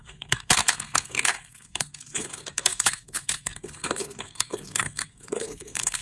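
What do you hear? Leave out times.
Thin, dry soap plates being bent and snapped by hand.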